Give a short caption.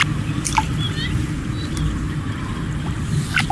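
Shallow muddy water dripping and splashing now and then as a person wades and works her hands among rice plants, with a few small sharp drips and splashes over a faint steady background.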